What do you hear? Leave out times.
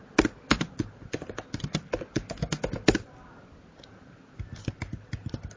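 Typing on a computer keyboard.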